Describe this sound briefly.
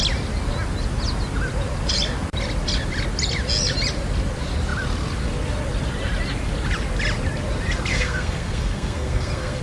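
Assorted wild birds calling faintly.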